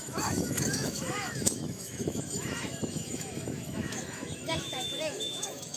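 Men shouting and whooping to drive a pair of bulls dragging a heavy stone block over a dirt track, over a steady rumble of the block, hooves and running feet.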